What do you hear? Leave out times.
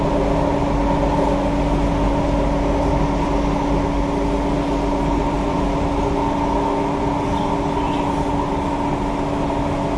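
Cabin sound of a C151B metro train running on elevated track: a steady rolling hum with a constant motor whine and a few faint clicks.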